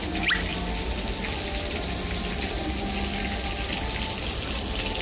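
Steady splashing of water from a stone courtyard fountain, with a single short, sharp chirp about half a second in.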